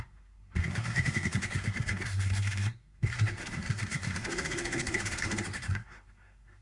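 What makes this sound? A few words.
sewing machine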